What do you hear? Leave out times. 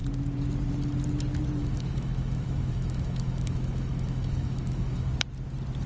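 Wood campfire burning, with scattered small crackles and pops over a steady low rumble.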